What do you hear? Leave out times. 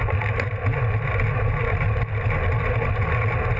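Steady wind rush and low rumble on a bike-mounted action camera's microphone while a road bicycle rides at speed, mixed with the hum of the tyres on the road surface.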